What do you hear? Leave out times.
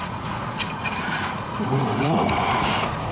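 Small irregular clicks and taps of a crimp connector being pushed and worked onto an air-conditioner compressor's electrical terminal by gloved hands, over a steady hiss.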